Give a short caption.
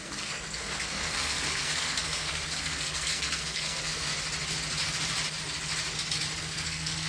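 Bale elevator running: a steady motor hum with continual rattling and clicking from its chain.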